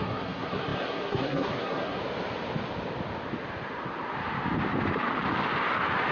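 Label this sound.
ocean waves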